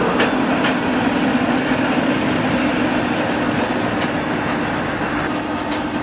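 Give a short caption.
Henschel diesel shunting locomotive running at a slow, steady drone as it moves loaded steel-slab wagons.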